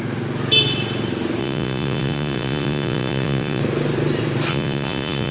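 Steady hum of a vehicle engine with a short horn toot about half a second in.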